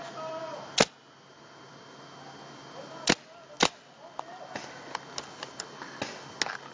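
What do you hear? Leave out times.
Paintball markers firing.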